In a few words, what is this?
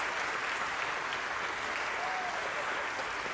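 audience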